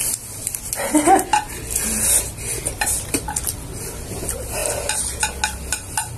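Cutlery clinking and scraping against plates and bowls while eating, a stream of quick, irregular clicks.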